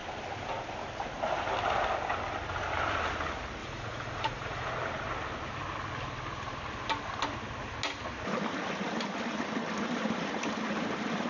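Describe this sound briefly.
Running stream water with scattered sharp clicks and knocks.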